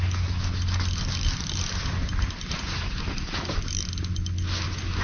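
Spinning fishing reel being cranked to bring in a hooked fish, its mechanism ticking steadily, with a low steady rumble underneath.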